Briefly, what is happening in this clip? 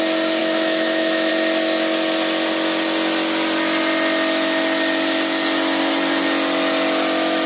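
Compressed-air spray gun hissing as it sprays thinned wood stain, over the steady hum of the air compressor that feeds it. The sound switches on just before and holds steady.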